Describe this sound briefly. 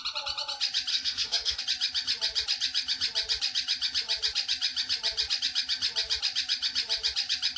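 Long-tailed shrike (cendet) giving harsh, rasping calls that imitate the oriental dollarbird (tengkek buto) at speed.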